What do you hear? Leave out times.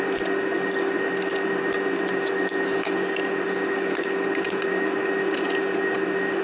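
Scattered small clicks and taps of hands handling a Dell XPS laptop's plastic and metal parts and screws during disassembly, over a steady background hum.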